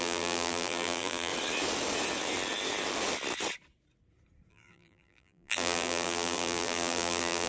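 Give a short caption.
Ryobi cordless angle grinder cutting into a concrete block.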